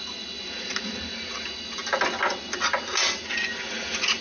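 A few light clicks of 35 mm slide mounts being dropped into the slots of a round carousel slide tray, the sharpest a little after three seconds in.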